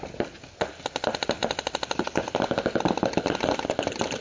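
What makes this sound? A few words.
paintball marker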